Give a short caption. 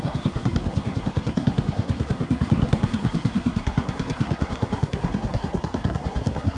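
Small engine on a fishing boat running steadily with a rapid, even chugging.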